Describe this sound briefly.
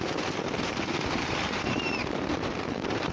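Dense, steady crackle of many firecrackers going off all around, their pops merging into a continuous din, with wind buffeting the microphone.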